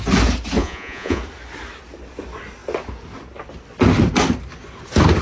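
Hollow plastic knocks and clatters of a heavy-duty storage tote being pulled out from a bottom shelf and its lid opened: a few light bumps, then several sharp knocks in the last two seconds.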